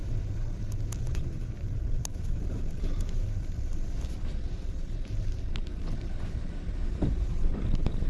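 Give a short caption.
Steady low engine and road rumble of a London double-decker bus in motion, heard from inside on the upper deck.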